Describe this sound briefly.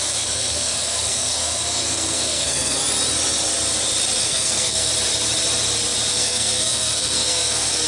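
Parrot quadcopter drone's geared electric motors and propellers whining in flight, with several high pitches wavering up and down together as the throttle changes; the motors are fitted with new high-speed gears.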